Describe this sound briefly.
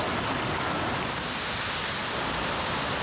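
Steady rushing of falling water from waterfalls.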